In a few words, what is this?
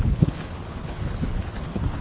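footsteps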